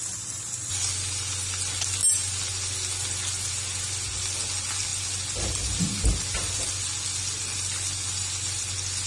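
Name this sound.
frying fish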